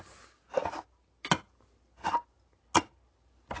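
A run of about five sharp taps or knocks, evenly spaced about three-quarters of a second apart, with a brief hiss at the start.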